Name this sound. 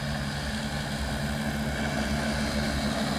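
drone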